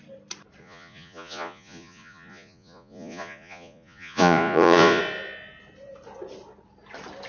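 Hands washing potato slices in a tub of water: small sloshes and drips, with one loud splash about four and a half seconds in.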